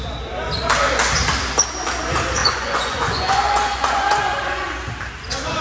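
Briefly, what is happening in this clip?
Basketball dribbled and bouncing on a hardwood gym floor during a game, with several brief high sneaker squeaks and players' voices, echoing in a large hall.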